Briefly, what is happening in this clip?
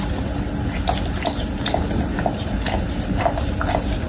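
Dog licking pumpkin puree off a metal spoon.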